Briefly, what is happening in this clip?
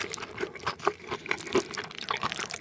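Chopsticks and a wooden spoon stirring and mashing a wet tuna-mayonnaise mixture in a ceramic bowl: a dense run of small wet clicks.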